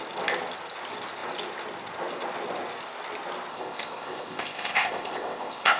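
Thick egg-and-cream mixture with grated cheese pouring and slopping from a bowl into a ceramic baking dish, a soft wet pattering. Near the end a wire whisk clicks several times against the bowl as the last of it is scraped out.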